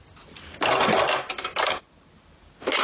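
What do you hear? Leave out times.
Toy garbage trucks being handled: clusters of clicks, taps and rattles as they knock against each other, the cardboard box and a wooden board.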